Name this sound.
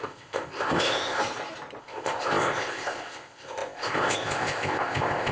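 lawn mower engine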